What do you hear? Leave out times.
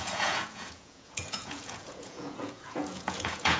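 Hands kneading soft parsley-and-garlic butter in a glass bowl: a quick, irregular run of sticky rubbing sounds, clicks and knocks against the glass.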